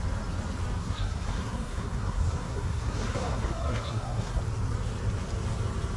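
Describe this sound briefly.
Honey bees buzzing in a steady hum around a frame lifted from an open hive. The colony is calm, with few bees flying.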